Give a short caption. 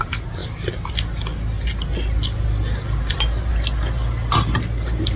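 Close-up chewing and crunching of slices of young green mango, with many short crisp crunches and clicks through the mouthfuls, over a steady low hum.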